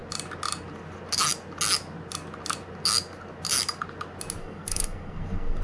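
Shimano Stradic 4000FJ spinning reel's drag clicker clicking in a dozen or so short, uneven bursts as the spool is turned against the drag by hand. This is a drag test after a service: the clicker is seated and working.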